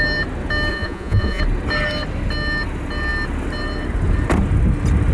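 Car warning chime repeating about twice a second, a short chord of steady tones each time, going off while the driver's door stands open; it stops about four seconds in. A dull thud comes near one and a half seconds in, and a loud sharp knock about four and a half seconds in.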